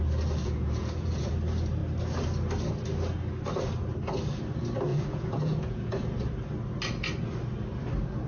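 Scattered light clinks and taps of a metal sieve and funnel against a glass mason jar, a handful in all, two in quick succession near the end.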